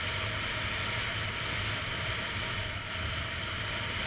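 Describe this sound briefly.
Steady rush of wind over a GoPro's microphone as a skier descends at speed, mixed with the hiss of skis sliding over groomed snow.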